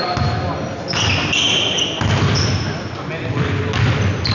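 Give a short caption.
A basketball being dribbled and bounced on a hardwood gym floor amid players' voices and calls, echoing in a large gymnasium.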